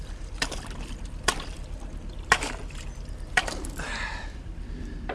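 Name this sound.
ice breaking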